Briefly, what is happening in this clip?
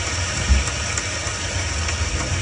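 Steady low rumble and hiss of a car cabin.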